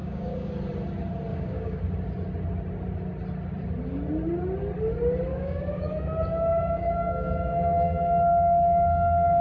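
Outdoor warning sirens sounding for a routine test. Faint distant sirens hold steady tones, then about four seconds in a nearer siren winds up from a low pitch to a steady high tone that swells louder near the end.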